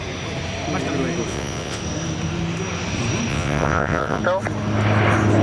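Cessna 208B Grand Caravan's single PT6A turboprop engine at takeoff power as the plane lifts off and climbs away, growing steadily louder, with a low propeller drone that strengthens over the last couple of seconds.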